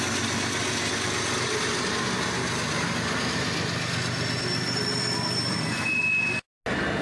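CSX freight train passing close by: diesel-electric locomotives running, then covered hopper cars rolling along the rails, with a brief high squeal near the end. The sound drops out suddenly for a moment just before the end.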